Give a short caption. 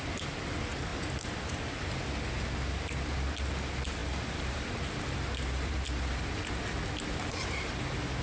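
Metal spatula scraping and tapping against a non-stick frying pan while stir-frying fried rice: scattered sharp clicks.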